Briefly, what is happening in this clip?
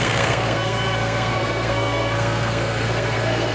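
Straight-piped Ford 7610 tractor's four-cylinder turbo diesel running steadily while pulling a level bar across tilled soil.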